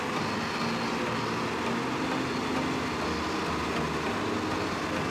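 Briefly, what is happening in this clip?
XCMG LW300FN wheel loader's diesel engine running steadily under load as it scoops sand and drives with a full bucket.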